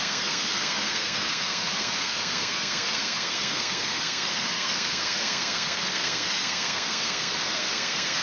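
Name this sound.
waterfall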